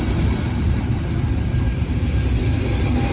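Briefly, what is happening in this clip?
Regional passenger train with an E464 electric locomotive rolling past at close range: a steady rumble and wheel clatter over the rails.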